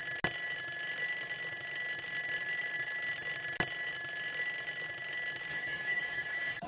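Alarm clock ringing, a steady high-pitched ring broken by two short clicks, about half a second in and about three and a half seconds in, that cuts off suddenly near the end.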